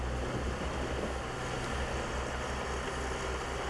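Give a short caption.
Heavy diesel engines of a crawler bulldozer and a dump truck running steadily.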